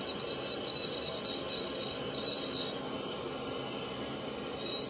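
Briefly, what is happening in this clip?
Dental handpiece spinning a carbide bur and grinding down the teeth of a stone dental model: a steady high whine with a gritty grinding noise that swells and eases as the bur bites into the stone.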